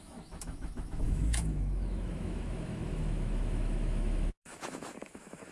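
Car engine running, heard from inside the cabin: a low rumble that grows louder over the first second and stops suddenly about four and a half seconds in. Faint crunching steps on snow follow.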